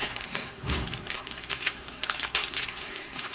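Small plastic packaging being handled: light clicks and crinkles of bagged jewellery parts being set down and picked up, with a soft knock about a second in.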